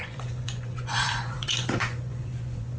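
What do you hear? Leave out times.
Close handling noises: clicks, knocks and short rustles as small things are picked up and moved while rummaging for toothpaste.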